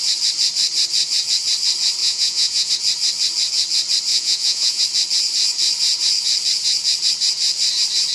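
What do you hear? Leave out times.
Steady chorus of singing insects.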